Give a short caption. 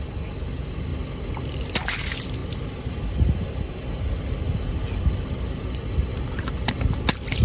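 A car engine running slowly while balloons burst under it.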